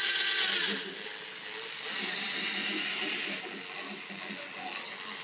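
Ryobi cordless drill/driver motor run twice with the chuck spinning free: a burst of about a second that winds down in pitch as the trigger is let go, then a second run of about a second and a half.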